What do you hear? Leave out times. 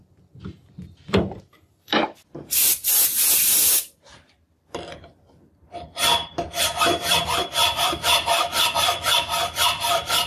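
Flat hand file worked back and forth across a cast brass sword guard clamped in a vise, in quick, even rasping strokes with a faint ringing from the file. A few separate scrapes and clicks come first.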